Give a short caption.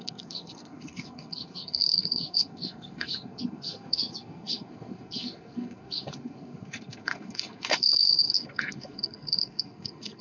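Cricket chirping in short, irregular trains at one high pitch, with scattered faint clicks.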